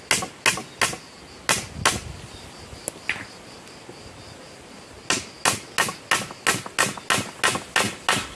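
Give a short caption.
A small hammer striking the top of a wooden stake to drive it into the ground.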